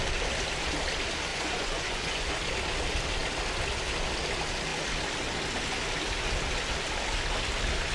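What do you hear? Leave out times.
Steady rush of water from a small garden waterfall spilling into a koi pond.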